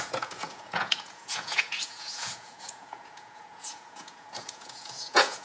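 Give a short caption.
Sliding-blade paper trimmer slicing painted paper into strips. Each push of the blade carriage along the rail makes a rasping cut.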